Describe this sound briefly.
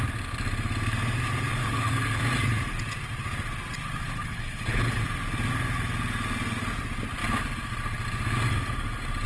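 ATV engine running as the quad is ridden along a rough, muddy dirt trail, its note rising and easing a little with the throttle, with scattered knocks and rattles from the machine jolting over the ground.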